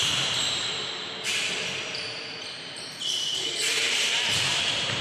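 Basketball being dribbled on a hardwood gym floor during play, with several sharp, high-pitched squeaks from sneakers on the court.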